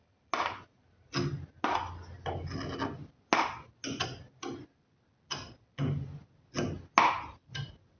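Metal spatula scraping and smoothing wet plaster over a dental model mounted in an articulator, in a dozen or so short, separate strokes.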